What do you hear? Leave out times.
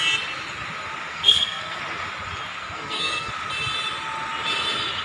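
City traffic noise: a steady rumble with a thin steady tone over it, and short high-pitched tones coming and going.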